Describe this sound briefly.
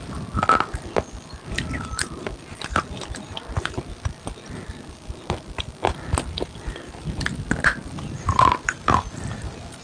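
Red slate pencil (sileti) being bitten and chewed close to a clip-on microphone. There are sharp, irregular crunches and cracks over quieter chewing, with several much louder snaps spread through.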